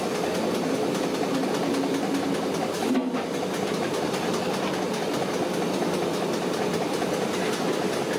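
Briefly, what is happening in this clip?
Sweet vadas deep-frying in a large kadai of hot oil: a steady, dense crackling sizzle.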